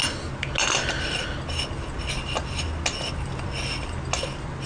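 Metal air-line fittings clinking and knocking as they are handled and screwed together. There are two sharp ringing clinks near the start, then lighter scattered clicks and taps.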